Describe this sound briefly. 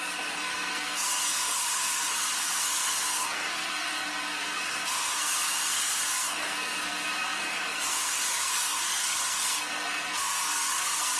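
Workshop machinery running steadily.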